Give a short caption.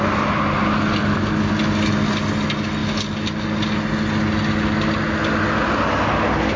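Tractor engine running steadily under load while driving a rear-mounted flail mulcher that whirs and chops through tall grass and weeds.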